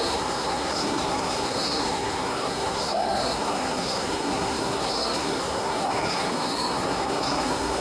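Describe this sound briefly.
Autumn insects chirping in an even, steady rhythm over faint outdoor hiss. A few short, rising coo calls from Japanese macaques come at intervals.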